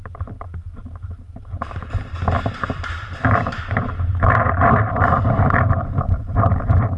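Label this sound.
camera handling noise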